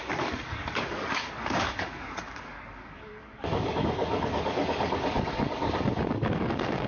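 A few sharp clacks and knocks of a skateboard on a stair handrail, the loudest a little past one and a half seconds in. About three and a half seconds in, the sound cuts to the steady rush and rattle of a moving train heard at an open window.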